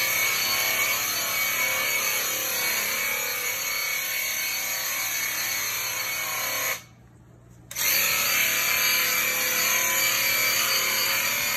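Clorox Total 360 electrostatic sprayer running, a steady motor whir with the hiss of the disinfectant mist. It stops for about a second midway, starts again, and cuts off shortly before the end.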